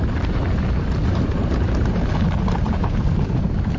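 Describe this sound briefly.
Wind buffeting a GoPro's microphone while a Commencal Meta TR 29 mountain bike is ridden down a rough trail, with a constant low rumble and a stream of quick clicks and clatters from the bike and tyres over the ground.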